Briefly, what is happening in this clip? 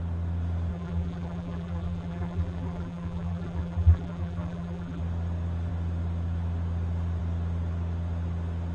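Steady low drone of a turboprop airliner's propellers and engines heard inside the cabin in flight.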